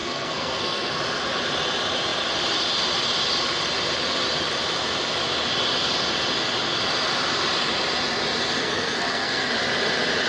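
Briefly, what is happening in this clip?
Eurocopter EC135 P3 helicopter running on the ground with its main rotor turning: a steady turbine whine and rotor noise.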